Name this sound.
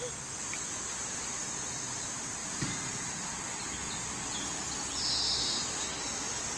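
insects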